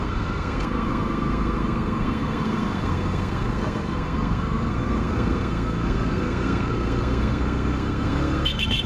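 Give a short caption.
Motorcycle engine running steadily under way, with road and wind noise.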